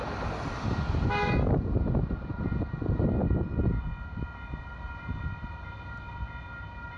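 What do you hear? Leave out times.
Street traffic.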